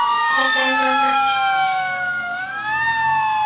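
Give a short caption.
Emergency vehicle sirens.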